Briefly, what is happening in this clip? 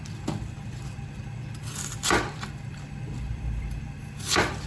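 Kitchen knife chopping a peeled root vegetable into chunks on a plastic cutting board.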